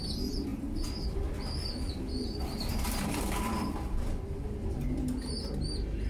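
Racing pigeons cooing in a loft, with a short flutter of wings about three seconds in as the pigeon hops up onto its perch block. Short high chirps repeat throughout.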